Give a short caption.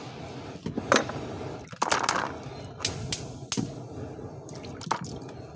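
Charcoal forge fire under an air blast, presumably from a fuigo box bellows.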